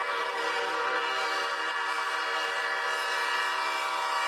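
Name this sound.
train horn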